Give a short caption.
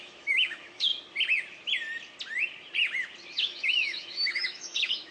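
A dense chorus of songbirds, with many short chirps and trills overlapping one another.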